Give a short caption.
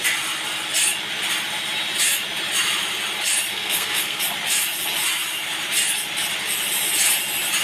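Sawmill blade cutting lengthwise through a large mahogany log, running steadily, with a fast pulsing hum from the machine's motor underneath the cutting noise.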